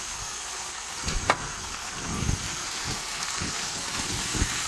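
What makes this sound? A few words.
frying food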